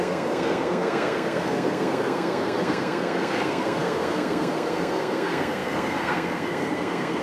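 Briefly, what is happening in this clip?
São Paulo Metro Line 1 train braking into the platform: a loud rumble of wheels that fades as it slows, with a steady high whine through the braking and a brief squeal of the wheels as it comes to a stop.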